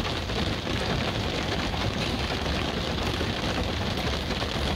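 Rain falling on a car, heard from inside the cabin: a faint, steady patter of drops on the roof and windows.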